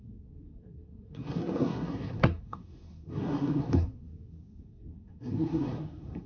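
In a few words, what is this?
drawer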